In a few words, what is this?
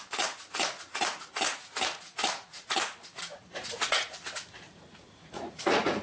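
airsoft gun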